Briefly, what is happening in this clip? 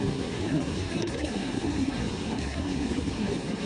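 Cave stream rushing over rocks: a steady, low rush that grows louder as a small cascade pouring between boulders is approached.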